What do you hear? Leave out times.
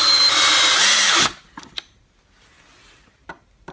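Power drill driving long screws into a wooden chair frame.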